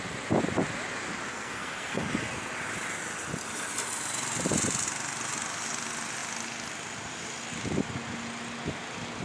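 Outdoor street ambience: a steady hiss of road traffic, broken by uneven low thumps of wind buffeting the handheld camera's microphone. A faint steady hum, as of a distant engine, comes in over the last few seconds.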